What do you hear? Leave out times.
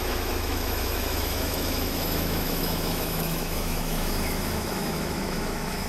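Helicopter flying low overhead.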